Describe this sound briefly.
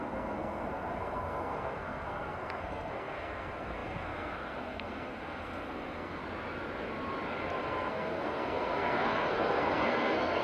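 Airbus A330-300 twin-jet on final approach, its engine whine and rumble growing steadily louder as it nears.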